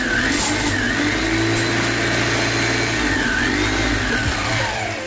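Makita HM0810 5 kg electric demolition breaker running with no load on a test run after a crankshaft replacement and fresh greasing, its motor whine wavering slightly, then winding down near the end.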